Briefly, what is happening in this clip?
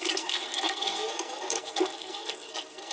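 Tap water running steadily into a stainless steel sink while dishes are washed by hand, with brush scrubbing and frequent irregular clinks and knocks of dishes and a metal pan.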